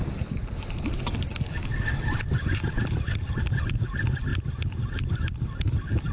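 A spinning reel being cranked to take up line on a suspected catfish bite, under a steady low rumble of wind on the microphone. From about two seconds in, sharp clicks come roughly three a second.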